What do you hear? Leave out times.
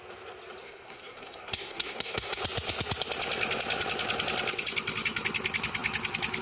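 Small red stationary engine running steadily with a rapid, even knocking beat as it drives the sawmill's long flat belt.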